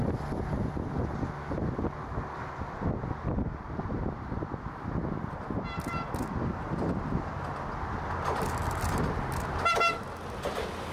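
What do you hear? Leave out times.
Siemens Desiro electric multiple unit sounding two short horn toots as it approaches.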